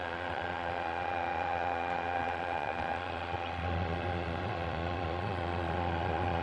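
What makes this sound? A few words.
machine hum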